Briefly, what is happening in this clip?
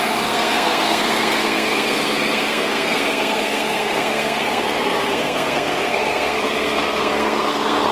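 Deutz-Fahr tractor's diesel engine running steadily under load while pulling a 28-disc offset disc harrow through the soil.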